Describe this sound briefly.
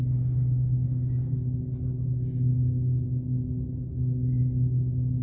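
Low, gong-like droning hum.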